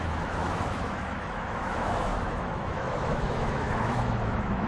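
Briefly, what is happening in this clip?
A motor vehicle running, with engine and road noise.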